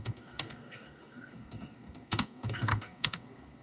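Typing on a computer keyboard: quick irregular keystrokes in short runs with brief pauses, entering a compile command.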